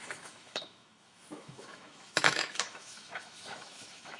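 Sheets of paper being handled on a desk: soft rustles and small clicks and scrapes at irregular moments, the loudest cluster about two and a half seconds in.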